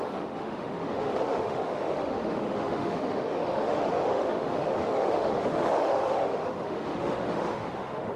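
Wind rushing over the microphone, a steady noise that slowly swells and eases, with no distinct sounds in it.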